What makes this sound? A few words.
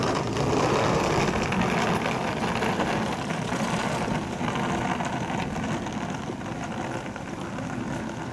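traffic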